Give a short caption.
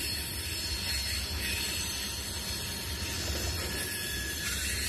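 Norfolk Southern freight train rolling past, its cars giving a continuous rumble with a high, steady squeal of steel wheels on the rails over it.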